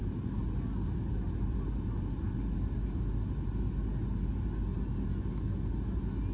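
Steady low rumble of a Boeing 737-800's CFM56-7B turbofan engines and rushing air, heard inside the cabin during the descent on final approach.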